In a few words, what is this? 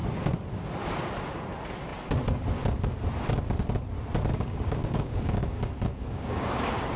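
fireworks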